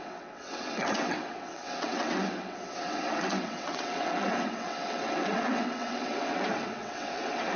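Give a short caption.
Downspout roll forming machine running.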